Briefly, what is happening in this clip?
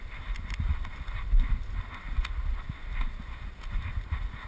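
Wind buffeting the microphone: a low, gusting rumble that rises and falls.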